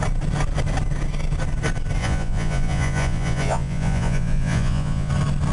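Tractor-trailer truck's diesel engine heard from inside the cab while driving: a steady low drone, with frequent light clicks and rattles.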